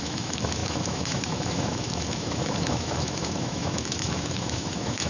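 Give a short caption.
Wood fire burning in a wood stove: a faint, steady low sound of flames with sparse, irregular sharp crackles and pops.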